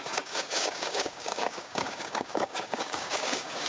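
Close rustling and clattering as things on a shelf are rummaged through and handled: a dense, irregular run of crackles and light knocks.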